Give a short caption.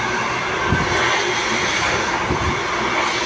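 Handheld hair dryer blowing steadily as it styles a bob over a round brush, with a few soft low bumps from handling.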